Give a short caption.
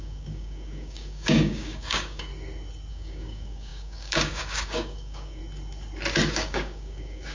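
Cleaver chopping dried animal bile into tiny pieces on a cutting board.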